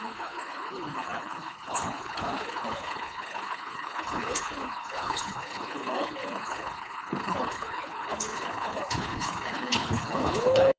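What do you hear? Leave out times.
A Tata SUV's engine running as it creeps down a flight of concrete steps, under the voices of people talking and calling out.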